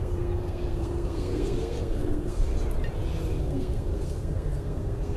Unnamed Road, Louth, UK - grey seals soundscape ...
grey seal soundscape ... mainly females and pups ... parabolic ... starts with a small group then focus on a large pup virtually under my feet who has a sneeze and a snort ... or two ... bird calls ... skylark ... crow ...